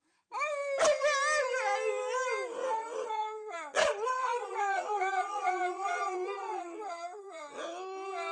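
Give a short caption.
A wolf-dog howls long, wavering howls, with other voices howling along at different pitches.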